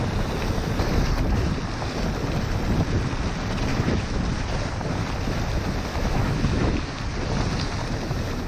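Wind buffeting an action camera's microphone on a mountain bike in motion, a steady loud rumble mixed with the tyres rolling over a gravel track.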